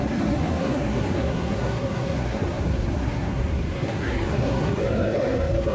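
Small ocean waves breaking and washing up a sandy beach, a steady rush of surf, with some wind on the microphone. Near the end a voice calls out in one long drawn-out note.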